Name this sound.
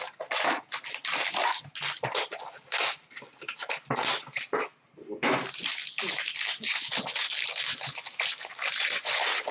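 card pack wrapper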